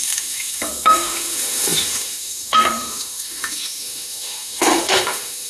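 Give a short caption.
Spatula stirring thin soup in a wok, the liquid sloshing softly, with a few sharp knocks of the spatula against the pan that ring briefly.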